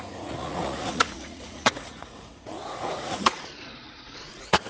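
Skateboard wheels rolling on concrete, broken by four sharp clacks; the last two, just over a second apart, are the tail popping the board into an ollie and the wheels landing.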